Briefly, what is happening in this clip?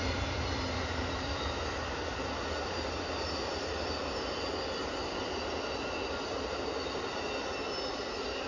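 Amtrak passenger train passing at speed.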